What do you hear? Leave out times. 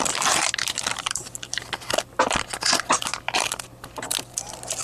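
Football trading cards and their clear plastic sleeves being handled.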